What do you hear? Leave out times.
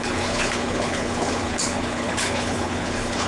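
Steady mechanical hum with a low, even tone that never changes.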